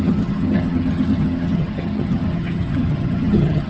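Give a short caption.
Outboard motor running steadily at trolling speed, an even hum, with low wind rumble on the microphone.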